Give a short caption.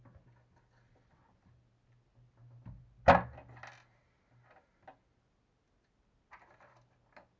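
Hand tools and small plastic RC shock parts being handled on a workbench during a shock rebuild: scattered light clicks and taps.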